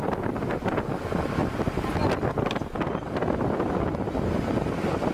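Wind buffeting the microphone: a steady rough rushing with frequent crackling gusts.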